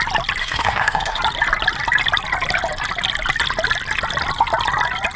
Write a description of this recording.
Ambient recording of Coler Creek fades to hydrophone recording at 45 seconds and then back to ambient at 1:15.